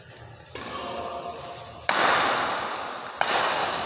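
Badminton rally on an indoor court: sharp racket hits on the shuttlecock and footfalls on the wooden floor, with two loud hits about a second and a half apart in the second half, each ringing on in the hall's echo.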